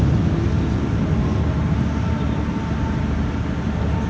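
Steady low rumble and faint rustle of a large, packed prayer hall, with wall-mounted fans running and the congregation holding the bow without a word.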